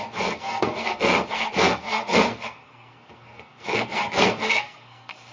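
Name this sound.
hand saw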